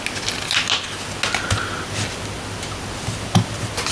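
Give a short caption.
Paper sticker sheets being handled while a small sticker is peeled and pressed onto a planner page.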